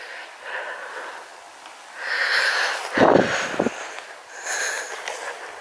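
Soft breathing close to the microphone, with a short, louder double sniff about three seconds in.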